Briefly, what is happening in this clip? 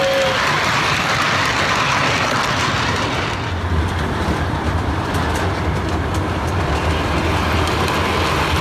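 Lionel model steam train running round a loop of three-rail track.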